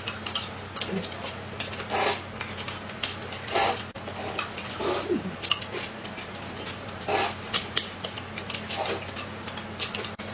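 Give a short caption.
Eating at the table.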